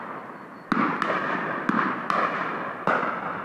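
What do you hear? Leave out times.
Rapid, irregular shotgun fire from several guns at driven game birds: about twenty sharp shots, some in quick pairs and clusters, each trailing off in an echo.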